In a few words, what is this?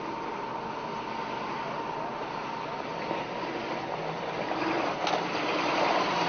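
military vehicle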